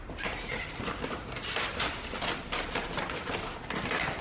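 Brown kraft wrapping paper being torn and pulled off a cardboard gift box: a run of crackling rips and paper rustling, with a few sharper tears about a second in and near the end.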